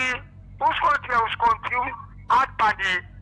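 Speech: a caller talking over a telephone line, in short phrases with brief pauses.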